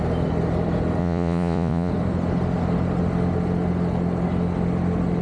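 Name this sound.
scooter engine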